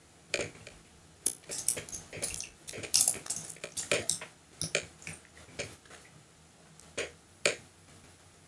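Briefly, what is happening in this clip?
Computer mouse clicking, faint and irregular, in quick flurries with short pauses between them.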